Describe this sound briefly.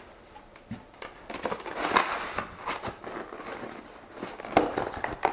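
Cardboard retail packaging and plastic inserts of an SSD upgrade kit being opened and handled: irregular rustling and scraping of the box sliding apart.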